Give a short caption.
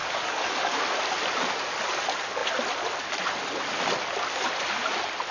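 Ocean water lapping and splashing close by: a steady wash of moving water broken by many small splashes.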